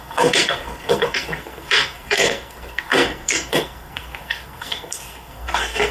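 About a dozen irregular sharp clicks and knocks as an electric bike's hub-motor wheel is worked into its front fork, the axle seating in the spread fork dropouts. The clicks are loudest in the first half and fainter near the end.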